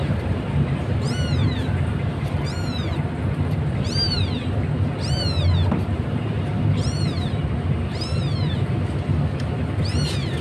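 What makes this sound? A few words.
kitten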